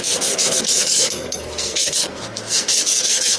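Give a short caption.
Abrasive sanding strip drawn back and forth around a wooden shovel handle, shoeshine-style: a rapid, even rasping hiss of strokes.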